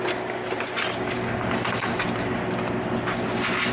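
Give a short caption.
Pages of a handmade, coffee-dyed paper journal insert being turned one after another, giving irregular paper rustles and flicks over a steady low hum.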